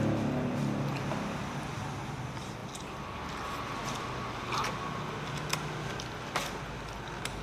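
Steady hum of a motor vehicle engine and street traffic, swelling slightly near the end, with a few light clicks from eating utensils as noodles are eaten.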